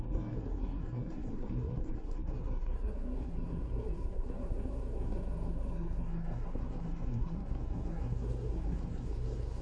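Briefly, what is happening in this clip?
Steady engine and road noise of a bus on the move, heard from inside its cabin.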